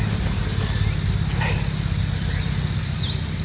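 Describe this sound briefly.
Steady high-pitched insect chorus, one continuous drone, over a low rumble.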